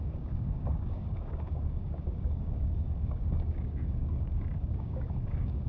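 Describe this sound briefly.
Steady wind rumble on the microphone, with water lapping against a kayak hull and occasional light knocks.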